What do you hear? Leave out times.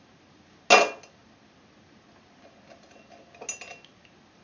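Irregular clinks and knocks of a small bottle against a ceramic jug as it is set inside.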